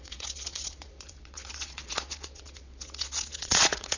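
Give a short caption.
A Digimon Card Game booster pack's shiny wrapper crinkling in the hands and being torn open: a long run of irregular crackles.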